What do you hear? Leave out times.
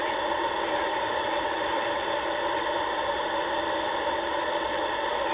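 Steady drone of an aircraft's engine and airflow, heard inside the cockpit in flight.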